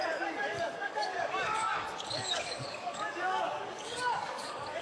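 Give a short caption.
Court sound from a basketball game: the ball bouncing and many short sneaker squeaks on the hardwood floor, over a murmuring crowd.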